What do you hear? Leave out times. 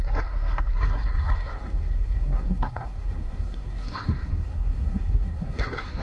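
Wind rumbling on the microphone over water sloshing against the side of a boat, with a few short splashes and knocks.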